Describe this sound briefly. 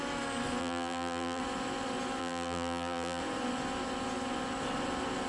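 WLtoys XK X1 quadcopter's motors and propellers, heard from its on-board camera: a steady, multi-tone whine over a low hum.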